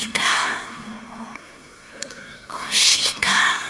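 Soft, breathy, near-whispered speech in two short stretches, one at the start and one about three seconds in.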